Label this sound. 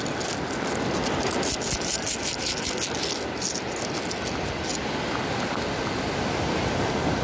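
seashells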